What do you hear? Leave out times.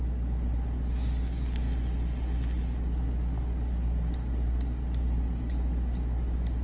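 Steady low hum of background machine or electrical noise, with a few faint scattered clicks and two brief soft hisses.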